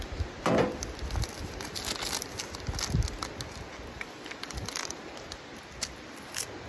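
A ceramic mug set down on a steel camp stove top with one sharp knock about half a second in, followed by a softer knock and scattered light clicks and rustling of handling.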